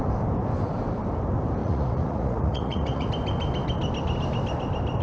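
A bird's rapid trill of quickly repeated high notes, lasting about two and a half seconds and starting about two and a half seconds in, over a steady low background rumble.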